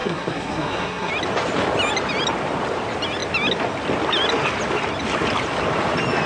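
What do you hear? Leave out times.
Elephants wading and bathing in a river: steady sloshing and splashing of water around their bodies, with scattered short, high bird chirps.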